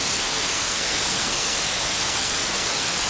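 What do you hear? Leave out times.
Loud, steady static hiss with no changes, strongest in the high treble.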